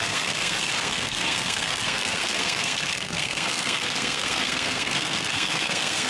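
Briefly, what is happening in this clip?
Heavy rain mixed with small hail falling steadily on a car's roof and windscreen, heard from inside the moving car over the hiss of tyres on the wet, slushy road.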